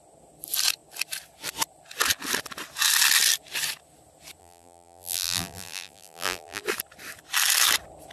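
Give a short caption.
A series of short, irregular scraping and crinkling noises, about half a dozen, with small clicks between.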